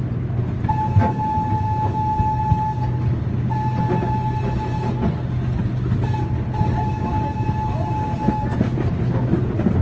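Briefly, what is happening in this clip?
Small zoo train running along its track with a steady low engine hum and wheel noise.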